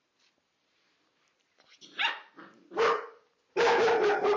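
A dog barking on alert: two sharp barks about a second apart, then a longer, held bark near the end.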